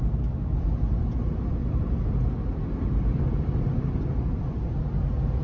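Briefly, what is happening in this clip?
Steady low rumble of road and wind noise inside a Toyota SUV's cabin while driving, tyres running on a road with a thin layer of snow and ice and a strong crosswind rushing around the doors.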